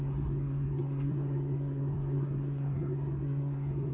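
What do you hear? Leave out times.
Toyota Supra's twin-turbo 2JZ-GTE inline-six heard from inside the cabin, running at a steady engine note while cruising.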